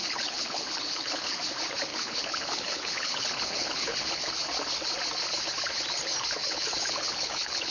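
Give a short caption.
Stream water splashing and trickling steadily.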